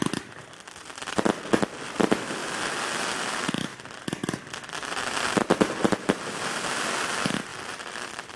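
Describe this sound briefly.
Fireworks display going off close overhead: repeated sharp bangs of bursting shells, with stretches of dense crackling between them.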